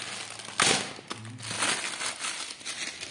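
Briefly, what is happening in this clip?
Black plastic courier mailer bag being handled and pulled open, crinkling and rustling in irregular bursts with brief pauses and a few sharper, louder crackles.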